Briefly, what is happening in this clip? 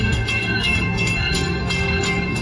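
Railroad grade-crossing warning bell ringing with even, repeating strokes, over the low rumble and drone of a freight train at the crossing.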